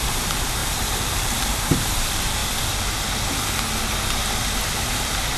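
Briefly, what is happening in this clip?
Jalebi batter deep-frying in hot oil in a pan: a steady sizzle throughout, with a few light clicks.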